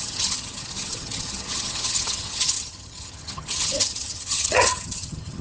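Dry leaves and grass crackling and rustling as a puppy runs and drags a plastic hoop across the lawn. About four and a half seconds in there is one short pitched puppy vocal sound.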